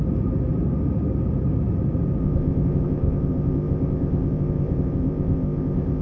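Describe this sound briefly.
Steady cabin noise inside an Airbus A321-200 climbing out after takeoff: a loud low rumble of engines and airflow, with two faint steady tones, one low and one higher.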